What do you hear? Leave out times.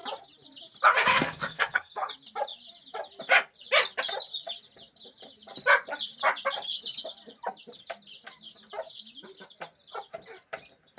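Mother hen clucking repeatedly to her brood over the continuous high peeping of many chicks.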